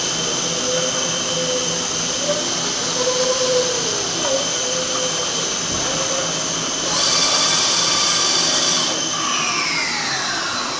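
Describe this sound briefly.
MTE BF4200 CNC milling machine running a circle-milling test program with its universal head at 90 degrees: a steady high spindle whine, with lower motor tones swelling and falling in pitch as the axes trace circles.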